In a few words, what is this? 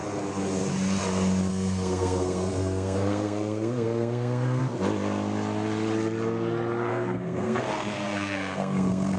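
racing sidecar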